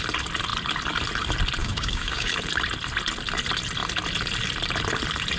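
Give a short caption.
Water running and trickling steadily in a garden stream.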